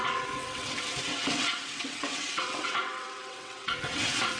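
Chopped onion, peppers, garlic and ginger sizzling in hot olive oil in an enamel stockpot as they are stirred. A few knocks on the pot each leave a brief ringing tone.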